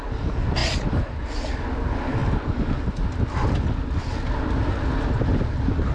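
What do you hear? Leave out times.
Mountain bike rolling fast on a gravel forest road: wind rumbling on the camera microphone over steady tyre noise, with frequent clicks and rattles from the stones and the bike.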